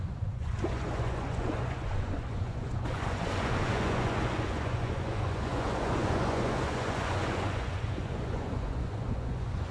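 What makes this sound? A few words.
waves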